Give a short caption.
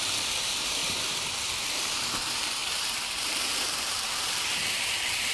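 Bachmann N scale Santa Fe 4-8-4 Northern steam locomotive and its freight cars running around a small oval of track: the tiny motor and the wheels on the rails make a steady, high hiss.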